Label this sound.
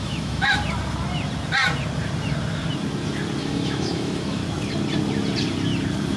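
animal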